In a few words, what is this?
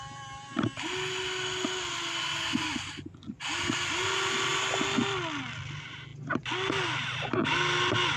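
RC excavator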